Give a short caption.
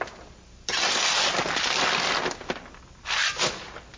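Coal being shovelled into a steam locomotive's firebox, clattering and crashing in bursts.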